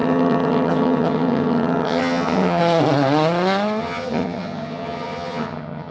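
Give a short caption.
Two World Rally Cars doing launch-control starts one after the other: a Toyota Yaris WRC.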